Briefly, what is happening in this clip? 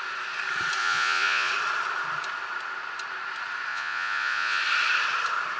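Road traffic passing close by a stopped scooter.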